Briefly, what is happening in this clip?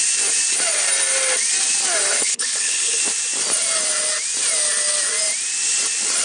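Electric angle grinder grinding steel bar, with a steady hiss of disc on metal.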